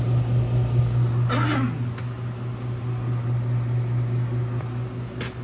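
Compressor of a single-glass-door reach-in refrigerator running with a steady low hum, on a refrigerant charge that was just topped up because it was low.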